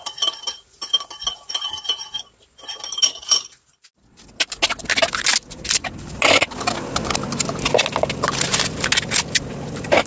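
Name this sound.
coffee pot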